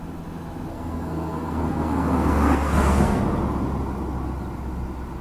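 A road vehicle passing by: its noise builds steadily, peaks about halfway through and fades away.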